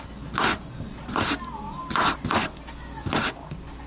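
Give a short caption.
Chef's knife slicing onion and green onion on a wooden cutting board.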